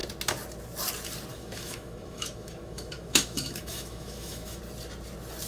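A vinyl record's packaging being opened by hand: irregular scraping and rubbing with scattered sharp clicks, the loudest click about three seconds in, over a steady low hum.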